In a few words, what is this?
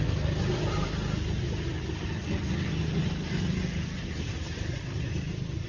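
engine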